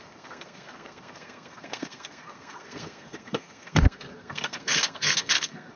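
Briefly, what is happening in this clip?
Hand chain hoist being worked.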